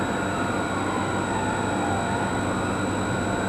Soundscapes > Urban
Splott - Water Tower Electrical Hum 02 Police Siren - Splott Beach Costal Path
fieldrecording, splott, wales